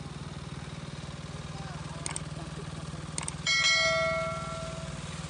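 An engine running steadily, a low, fast-pulsing hum throughout. A few small clicks come about two seconds in, then a sharp metallic-sounding clink near three and a half seconds in that rings out for about a second and a half.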